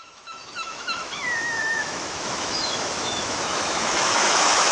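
Waves washing on a shore, fading in and growing louder, with gulls calling over it: a quick run of short repeated cries at first, then a longer falling cry.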